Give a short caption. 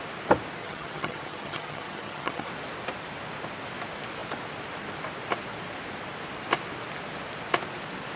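Scattered small clicks and taps of knife work and handling while cutting the tail off a beaver carcass.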